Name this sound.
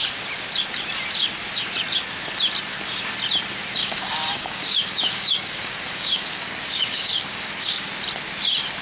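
chirping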